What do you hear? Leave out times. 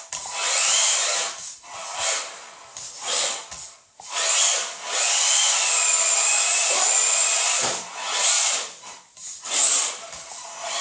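Tamiya Frog RC buggy's electric motor and gearbox whining in stop-start throttle bursts, the pitch rising and falling as the car accelerates and spins doughnuts on a hard kitchen floor.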